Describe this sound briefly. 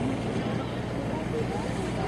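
A steady, low engine hum runs throughout.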